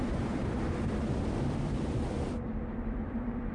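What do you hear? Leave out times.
Steady wind noise, a rushing hiss.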